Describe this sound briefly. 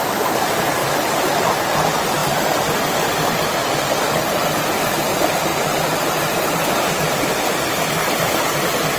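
Shallow rocky stream running over small cascades: a steady, even wash of water.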